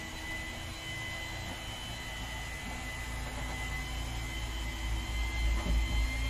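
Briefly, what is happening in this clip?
A motor running steadily with a high whine made of several tones.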